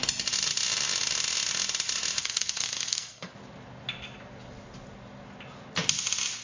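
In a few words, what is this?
welder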